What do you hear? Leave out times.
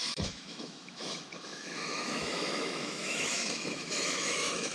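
Electric 1/8-scale RC buggy with a 2250kv brushless motor on 6S, driving on gravel: the motor's high whine rises and falls with the throttle over tyres scrabbling on loose stones.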